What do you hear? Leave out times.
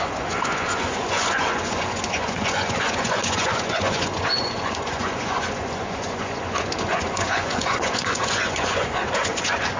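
Border collies moving about on a dry woodland path: a dog sniffing and breathing close by, with irregular crunching steps on the leaf litter.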